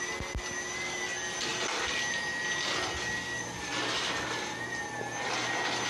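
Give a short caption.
Toy vacuum cleaner running: a steady whirring hum with a high, wavering tone, and a few sharp knocks as it is pushed along.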